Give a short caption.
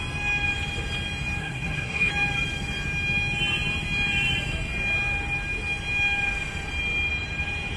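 Small electric propeller motor of a toy glider whining steadily in flight, over a low rumble.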